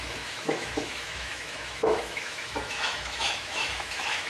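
Petai beans dropped by hand into a rice cooker's inner pot of cooking nasi liwet, landing with a few light knocks, the loudest about two seconds in. Soft sizzling and crackling from the hot pot comes up in the second half.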